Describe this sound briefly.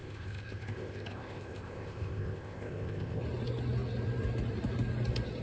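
Garden-scale model diesel locomotive, Burlington Northern 913, running along its outdoor track, heard from on board.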